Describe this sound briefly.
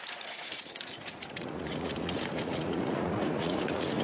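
Electric mountain bike riding fast down a dirt trail: tyres rolling and crunching over dirt and small stones, with the bike rattling over bumps.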